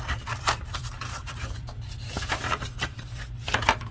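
A paper envelope being handled and opened: irregular rustling and scraping of paper, with a steady low hum underneath.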